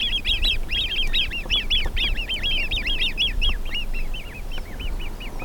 Unieszewo, Jezioro, Wiosła - Small duckies, calm lake
Poland, 27 July, ~15:00